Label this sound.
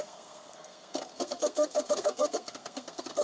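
CNC mill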